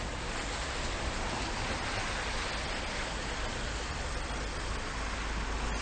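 Road traffic on rain-wet streets: a steady hiss of tyres on wet tarmac over a low engine rumble, with a car passing close near the end.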